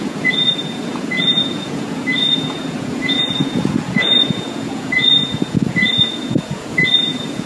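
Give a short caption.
A bird calling at night.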